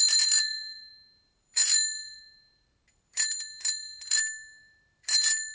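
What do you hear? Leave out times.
A bicycle bell rung over and over, in single dings and quick trills with short gaps between them.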